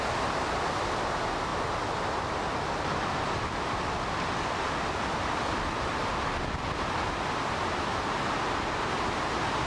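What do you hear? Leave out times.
Hurricane Katrina's eyewall winds blowing with wind-driven rain: a loud, unbroken rush of noise that stays steady throughout.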